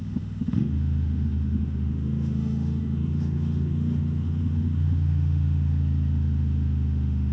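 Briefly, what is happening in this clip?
2021 Triumph Speed Twin 1200's parallel-twin engine running under way through British Customs Turnout exhaust tips, steady at a relaxed pace.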